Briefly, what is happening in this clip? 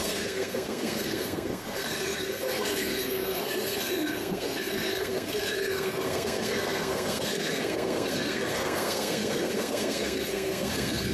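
Union Pacific freight train rolling fast past at close range, a long string of covered hopper cars following the locomotives. The wheels click over the rails in quick repeated strokes, over a steady squealing tone.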